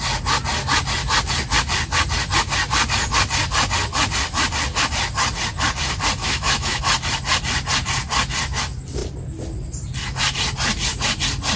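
Hand pruning saw cutting through a thick bougainvillea branch in quick, even back-and-forth strokes, about four a second, pausing briefly near the start and again about nine and a half seconds in.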